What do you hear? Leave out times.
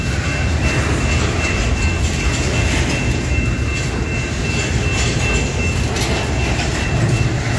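Heavily loaded CSX steel slab and bulkhead flatcars rolling past close by.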